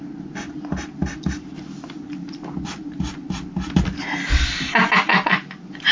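Mechanical pencil sketching on paper: short, scratchy strokes, several a second. About four and a half seconds in comes a breathy rush, then a quick run of about five knocks and one more near the end, louder than the pencil.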